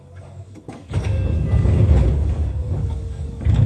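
Seibu 101-series train: a sudden loud, deep noise with hiss over it starts about a second in, swells again near the end and cuts off abruptly.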